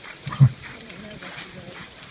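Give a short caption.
A dog drinking at a pond's edge and moving about: faint repeated ticks and scuffs.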